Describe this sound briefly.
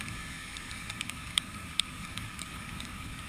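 Motorcycle riding on a wet road in the rain, heard from a camera mounted on the bike: a steady low rumble of wind and running gear, with scattered sharp ticks throughout.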